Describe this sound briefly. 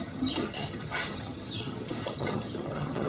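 Scattered metal clicks and knocks as the cast-iron milling head of a Grizzly G0704 mill is loosened and tilted on its column.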